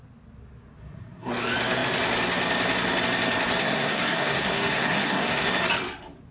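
Domestic electric sewing machine running at a steady speed while stitching curtain fabric. It starts about one and a half seconds in, runs evenly for about four and a half seconds, then stops near the end.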